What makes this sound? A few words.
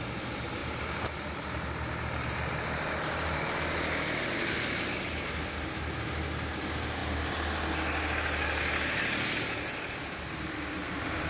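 tractor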